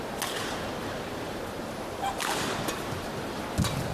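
Badminton racket strikes on a shuttlecock in a rally: single sharp cracks about two seconds apart, then a thud and a short squeak near the end. Steady hall background underneath.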